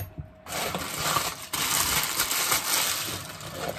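Packing paper crinkling and rustling as hands rummage through the wrapping inside a cardboard box, starting about half a second in and going on steadily.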